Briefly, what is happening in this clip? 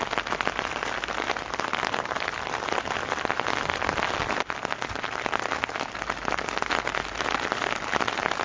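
Steady rain falling on a tent, heard from inside.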